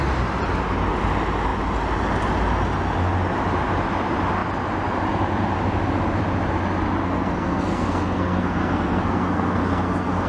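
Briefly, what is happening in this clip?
Steady city street traffic mixed with the low, steady hum of an EMD F59PH diesel locomotive's 12-cylinder engine as a commuter train passes.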